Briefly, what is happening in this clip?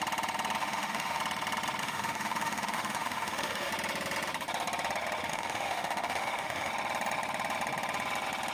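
Diesel engines of backhoe loaders running steadily while the backhoe arm digs.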